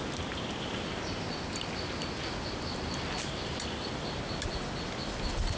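A few faint, scattered clicks and snaps of fingers handling a cluster of small wild fruit on its stems. Under them runs a quiet background with a faint steady high tone.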